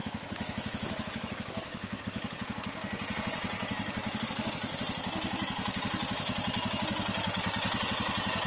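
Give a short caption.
Royal Enfield Himalayan's single-cylinder engine riding a slow loop.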